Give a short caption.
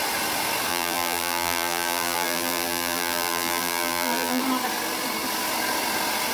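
Handheld hair dryer running steadily with an even hum, blowing on a wet cat's fur.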